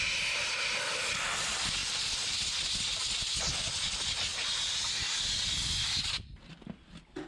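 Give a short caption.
Compressed-air blow gun blasting at a motorcycle's front brake disc.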